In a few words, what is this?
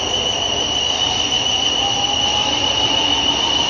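train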